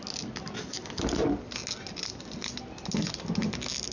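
Foil wrapper of a Pokémon card booster pack crinkling and crackling irregularly as fingers work open its top seam, with a muffled knock about one and a half seconds in.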